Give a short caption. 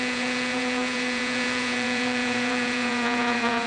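E-flite 450 860Kv brushless electric motor spinning a 10x5 propeller on an RC trainer plane, heard from the plane's onboard camera: a steady high whine over a hiss of air.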